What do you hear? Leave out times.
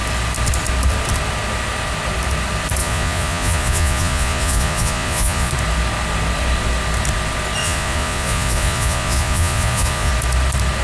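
Typing on a computer keyboard: irregular key clicks in bursts with short pauses, as a line of text and an email address are typed out.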